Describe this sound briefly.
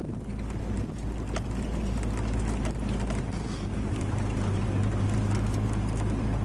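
Car engine running at low speed, heard from inside the cabin as a steady low drone.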